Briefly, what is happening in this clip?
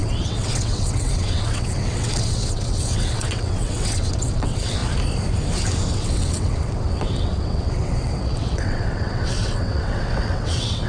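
Steady high insect buzz with many short, sharp bird chirps and clicks scattered through it, along with the scrape of fly line being stripped in and cast.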